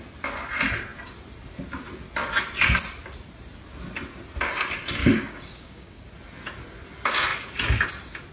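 A cat's body sliding and bumping down wooden stair steps. Four short scuffs of fur and paws on the wood come about every two and a half seconds, some ending in a soft thump.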